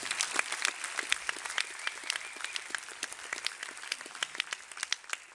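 A cinema audience applauding: many hands clapping together, dying down towards the end.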